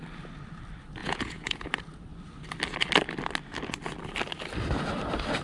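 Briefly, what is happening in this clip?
Plastic packet of soft-plastic worms crinkling and rustling as it is handled.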